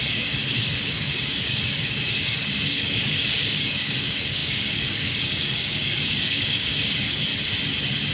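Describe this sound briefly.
Steady hiss of a paint spray gun coating underground pipes, with a low machine hum underneath and a few faint clicks.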